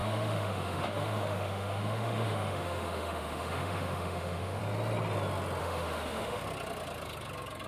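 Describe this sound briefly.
Sonalika DI 45 RX tractor's diesel engine running loud, its revs rising and falling over and over.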